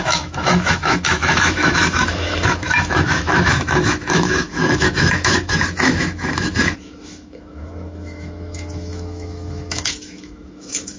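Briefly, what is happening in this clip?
A restored lever-type can opener, the hooked-blade kind rocked up and down by hand, cutting open a tinplate can lid.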